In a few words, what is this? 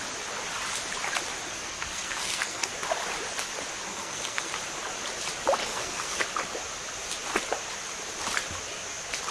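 river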